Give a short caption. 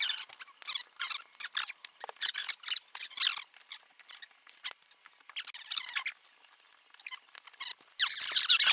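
Fast-forwarded audio of a home poker game: table talk and the clatter of chips and cards sped up into a high-pitched, squeaky chatter with no low sound at all.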